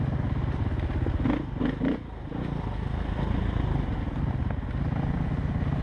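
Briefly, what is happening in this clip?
Dirt bike engine running while the bike is ridden over rough trail.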